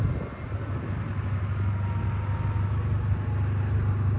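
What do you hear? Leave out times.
Case IH farm tractor's diesel engine running steadily with a deep drone as the loader tractor drives across the yard.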